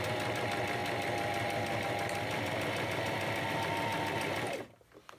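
Brother SM2700 household sewing machine running at a steady speed and stitching a straight seam, a constant motor whine over the rapid needle clatter. It stops about four and a half seconds in, followed by a few light clicks of handling.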